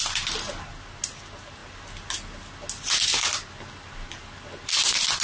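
Plastic bags of diamond-painting drills crinkling and rustling as they are handled. The sound comes in a few short bursts, the loudest about three seconds in and again near the end.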